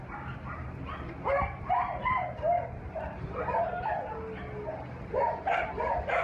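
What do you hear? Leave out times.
Dogs barking in short, scattered bursts.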